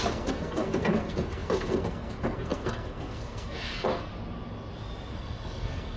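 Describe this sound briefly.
Steel hand trolley loaded with two batteries rattling and clattering as it is pushed over brick paving.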